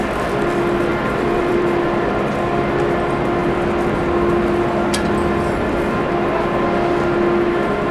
The lockdown is over since two weeks, the station is still no tas busy as it was, but many more people are crossing the great hall before they enter the platforms. People are buying flowers and talking on the phone without masks...